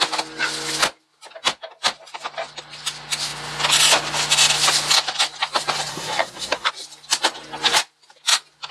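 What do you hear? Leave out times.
Vinyl siding panels clicking, rattling and scraping as they are worked by hand, a screw hooked into the panel's lock to pull it down. Irregular clatter with many sharp clicks and a couple of short pauses.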